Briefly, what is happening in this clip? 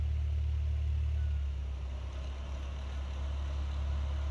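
Honda H23A 2.3-litre DOHC VTEC four-cylinder, fitted with a 70 mm throttle body, idling steadily. It is heard in turn from inside the cabin, as a strong low drone at the tailpipe, and over the open engine bay, where it is brighter and noisier, with abrupt changes between these sounds.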